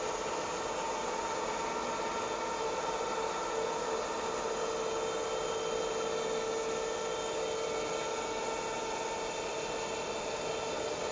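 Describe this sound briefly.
Bridgeport milling machine running a 3-flute end mill at 325 RPM, plunging into a 1045 steel shaft to cut a keyway.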